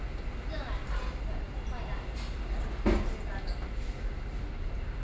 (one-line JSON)
{"title": "Běixīn Rd, Xindian District - McDonald's meal counter", "date": "2012-11-07 09:06:00", "latitude": "24.97", "longitude": "121.54", "altitude": "27", "timezone": "Asia/Taipei"}